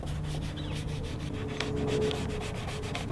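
Plastic squeegee rubbing a vinyl decal down through its transfer tape onto a fiberglass body-kit side skirt, in many short scraping strokes.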